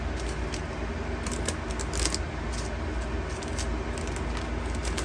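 Clear cellophane packaging bag crinkling, with small light clicks of acrylic and wood pieces, as the pieces are slid back into it. A steady low hum lies underneath.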